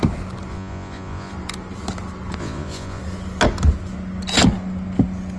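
Scattered metal clicks and knocks as a socket on a cordless driver is fitted onto the seat's 13 mm mounting bolts, over a steady low hum.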